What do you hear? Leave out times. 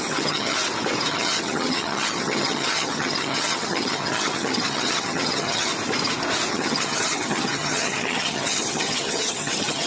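DEBAO-1250CC high-speed paper cup machine running at speed: a continuous fast, rhythmic mechanical clatter over a steady hiss.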